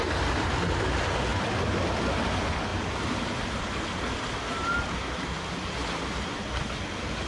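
Steady rushing wind noise on an action camera's microphone during a mountain bike ride, heaviest in the low end and easing off slightly. A brief faint squeak about four and a half seconds in.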